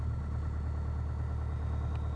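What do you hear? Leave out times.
Piper PA-28-161 Warrior's four-cylinder Lycoming O-320 engine and propeller running steadily, heard from inside the cockpit as an even, unchanging drone.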